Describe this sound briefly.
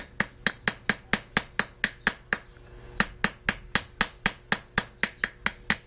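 Ball-peen hammer tapping a steel socket held against a motorcycle clutch pressure plate.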